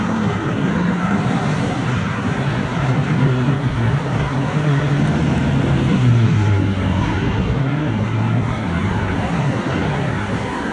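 Dense city traffic with engines running, one of them revving up around the middle. A two-tone emergency siren fades out in the first second or so, and a two-tone siren starts up again near the end.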